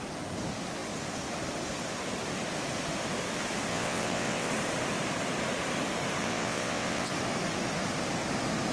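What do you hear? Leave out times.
Ocean surf breaking on a sandy beach.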